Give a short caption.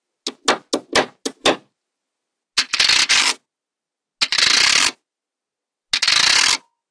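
Small magnetic balls clicking and snapping together.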